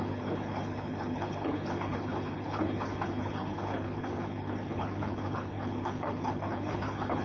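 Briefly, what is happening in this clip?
Arçelik front-loading washing machine turning its drum during the wash: a steady motor hum with scattered clicks and knocks from the tumbling wet laundry.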